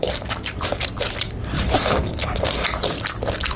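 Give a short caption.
A person eating close to the microphone: steady chewing with many small crunchy bites and clicks, and a few louder crunches, while rice and curry are mixed by hand.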